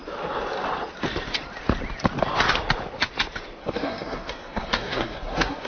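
A trail runner's footsteps: irregular thuds, about two to three a second, over a steady noise.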